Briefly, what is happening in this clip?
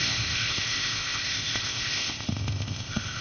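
MAG (gas metal arc) welding torch arc crackling and hissing steadily as a vertical weld is run up a steel plate, over a constant low hum.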